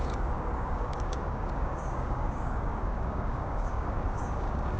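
Steady low rumble of distant highway traffic, with a few faint clicks about half a second in and some short, faint high chirps.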